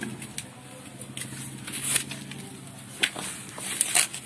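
A motorcycle engine fading away in the first moments, leaving a faint low hum, then scattered light rustles and clicks, most of them in the second half.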